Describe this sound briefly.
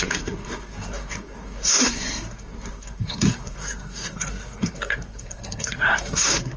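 A man eating rice with his fingers from a ceramic plate: chewing, with small clicks of fingers and food against the plate.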